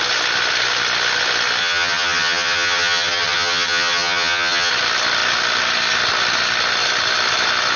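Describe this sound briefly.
Cordless impact wrench hammering steadily on a ball-joint press screw, trying to force out a heated, seized ball joint that will not budge.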